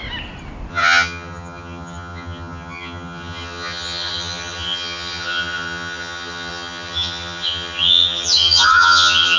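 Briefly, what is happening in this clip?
Birds calling over quiet outdoor ambience.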